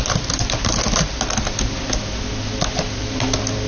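Typing on a computer keyboard: runs of quick keystroke clicks with short pauses between words.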